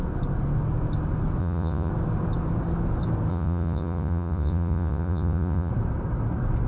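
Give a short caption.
Steady road and engine noise inside a car cruising on a highway, a loud even rumble with no change in pitch.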